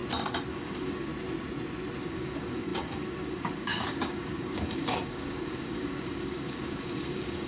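Kitchenware clinking and knocking a few times, sharpest around three and a half seconds in, over a steady low hum.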